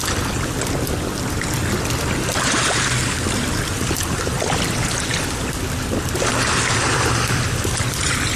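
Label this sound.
lake waves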